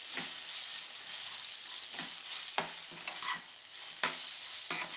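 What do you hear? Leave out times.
Elephant apple pieces sizzling in oil and fried spice paste in a nonstick pan, over a steady hiss. A plastic spatula scrapes and knocks against the pan at an irregular pace as they are stirred.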